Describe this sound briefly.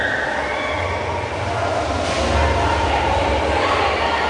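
Water sloshing and splashing as people wade waist-deep through a flooded tiled temple passage, with a steady low rumble of moving water. Indistinct voices carry over it.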